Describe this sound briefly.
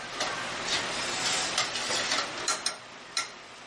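Pans and utensils clanking and scraping on a commercial range as a chef works the line, with a sauté pan sizzling over a steady low hum.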